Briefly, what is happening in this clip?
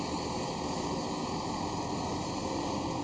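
Diesel engines of Volvo tractor units running at low speed as they drive slowly past one after another.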